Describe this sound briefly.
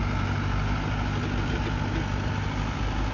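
Heavy diesel engine of earthmoving machinery running steadily.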